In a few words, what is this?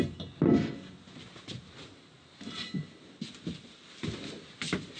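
cast-iron pots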